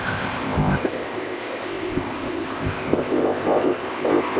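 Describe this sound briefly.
Jet airliner engines running.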